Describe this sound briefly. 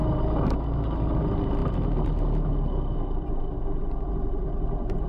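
ATV engine running steadily as the machine rides over a bumpy dirt trail, with a few short knocks from the bumps.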